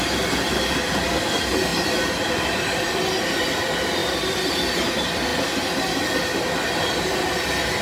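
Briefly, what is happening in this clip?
Freight train of tank cars rolling past close by: loud, steady noise of steel wheels on the rails.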